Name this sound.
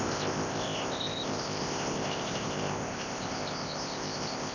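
ambient noise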